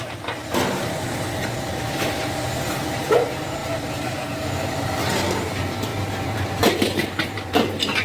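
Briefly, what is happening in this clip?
Scrap metal pieces clanking and clinking irregularly as they are tossed into metal bowls and onto a scrap pile, over a steady machine hum.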